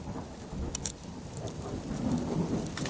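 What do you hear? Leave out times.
Thunder rumbling over steady heavy rain.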